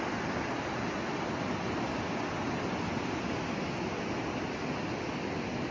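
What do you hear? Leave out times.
Water pouring down a dam spillway and churning white where it hits the river below: a loud, steady rush.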